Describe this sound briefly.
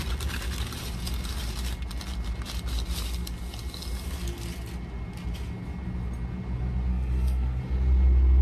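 Plastic mailer bag crinkling and being torn open.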